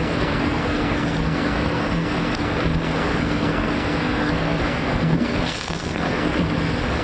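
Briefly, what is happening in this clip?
Personal watercraft (jet ski) engine running steadily at speed while under way on the water.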